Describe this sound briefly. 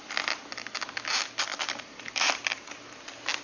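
Hard plastic stormtrooper helmet scraping and rustling against the head and hair as it is pulled on sideways and twisted forward, in several short scuffing bursts over a faint steady hum.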